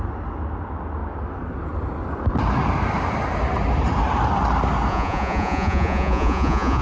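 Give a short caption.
Street traffic, with cars and trams moving along the road and a heavy low rumble throughout.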